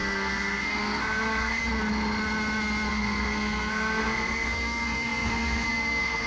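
Single-cylinder 60cc two-stroke kart engine at full throttle, pulling out of a corner from about 11,300 rpm up to around 13,800 rpm. Its high buzzing note rises a little about one and a half seconds in and then holds steady near the top of the rev range.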